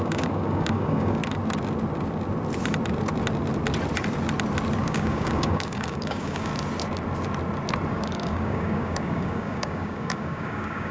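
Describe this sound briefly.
Car cabin noise while driving.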